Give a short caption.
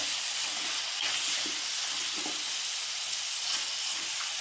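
Pork hocks frying in a reduced adobo sauce in an aluminium wok, with a steady sizzle. Tongs and a metal spoon scrape and clink against the pan now and then.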